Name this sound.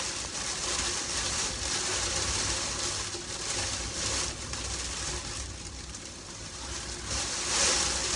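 hail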